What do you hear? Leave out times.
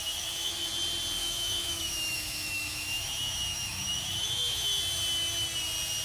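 Electric angle grinder fitted with a sanding disc on a rubber backing pad, running continuously as it sands a glued-up wooden board surface. Its high motor whine wavers slowly up and down in pitch as the load on the disc changes.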